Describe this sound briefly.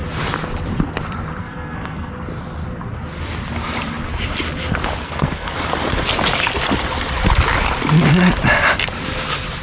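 A hooked brown trout splashing in the water while it is fought on a fly rod and drawn into a landing net, with scattered clicks and rustles from handling the rod and line.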